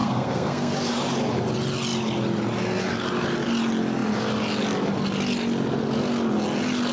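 A pack of street stock race cars running hard through the turn, several engines overlapping. Cars pass close by one after another, about once a second.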